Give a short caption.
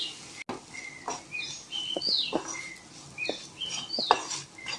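A wooden spatula stirring and scraping sliced shallots and spice powders around a nonstick kadai, with short knocks against the pan.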